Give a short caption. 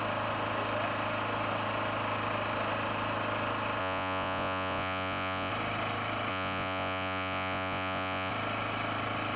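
Portable petrol generator engine running steadily with a low hum.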